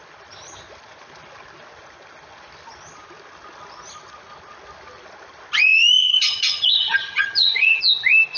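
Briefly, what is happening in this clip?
Bali myna calling.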